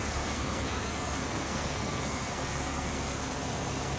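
Cabin noise inside a Cessna 152 in the landing flare: the four-cylinder Lycoming engine and propeller running with a steady hum under rushing airflow, unchanging throughout.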